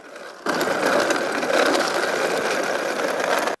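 Electric scooter's rear hub motor rolling on concrete with no tire, giving a loud, rough, rapid rattling noise. It starts about half a second in and cuts off suddenly near the end.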